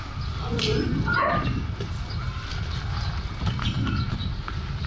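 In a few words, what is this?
dog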